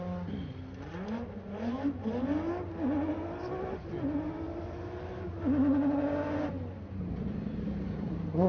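Mazda ice-racing car's engine revving hard on the ice track, its pitch climbing and dropping again and again as it accelerates and changes gear. For about a second past the middle it holds a high, steady pitch with a fast wobble, then it climbs again near the end.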